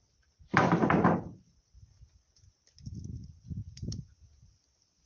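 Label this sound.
door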